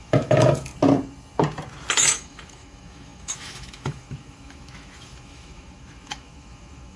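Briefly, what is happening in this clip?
Clicks and knocks of screwdrivers and the jigsaw's housing being handled on a workbench while the jigsaw is taken apart. They come in quick runs of sharp clicks.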